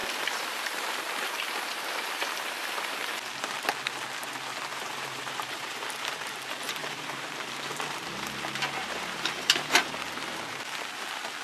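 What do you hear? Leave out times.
Steady rain falling and pattering on surfaces.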